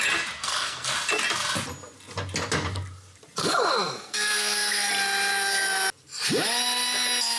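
Small hand-held cut-off grinder cutting metal, with some rattling first. There is a brief burst that winds down, then a steady whining run of about two seconds. A second run spins up, holds steady and winds down near the end.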